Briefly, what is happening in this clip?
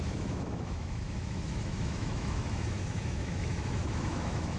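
Motorcycle engine running steadily while riding, heard from on the bike with wind and road noise rushing over the microphone.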